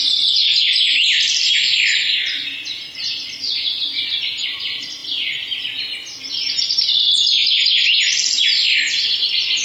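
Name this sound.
bird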